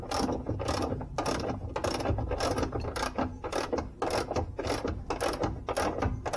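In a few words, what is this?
ratchet wrench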